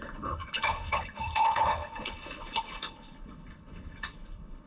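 Metal kitchen utensils knocking and scraping against metal pots and dishes, several uneven clinks. One knock about one and a half seconds in leaves a brief metallic ring.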